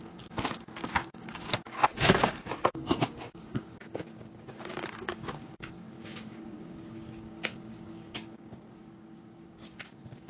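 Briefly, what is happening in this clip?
Restock handling sounds: rapid, irregular clicks, taps and rustles of food pouches and plastic packaging being handled and set into a clear plastic bin.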